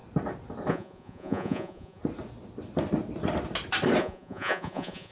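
Irregular metal knocks and clanks from knocking the key out of a riding lawn mower's rear axle to free the wheel hub, about ten strikes at uneven spacing with the loudest about four seconds in.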